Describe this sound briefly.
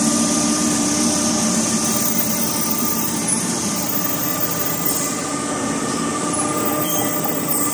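Richpeace automatic pillowcase template sewing machine running: a steady mechanical hum with several held tones and a high hiss.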